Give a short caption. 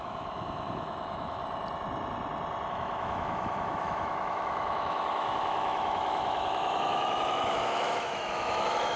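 Electric drive motor and gearbox of a Cross RC HC6 6x6 model truck whining as it pulls a loaded lowboy trailer.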